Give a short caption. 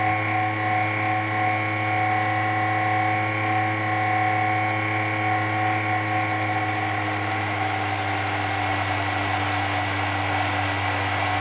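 Sapphire Radeon HD 5870 graphics card's blower (squirrel-cage) fan running with a steady whine made of several tones; its bearing is loose and the rotor jiggles from side to side.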